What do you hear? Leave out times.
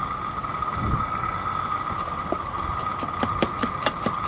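Propane furnace burner running with a steady hiss and a constant tone in it, under a pot of hot lye solution.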